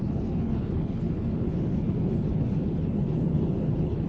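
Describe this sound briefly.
Jet airliner cabin noise in flight, heard inside the cabin: a steady, loud, low rush of engines and airflow.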